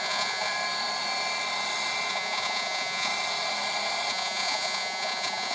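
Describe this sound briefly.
Model gas turbine engine of a radio-controlled helicopter running steadily in flight: an unbroken high whine made of several held tones over a rushing hiss.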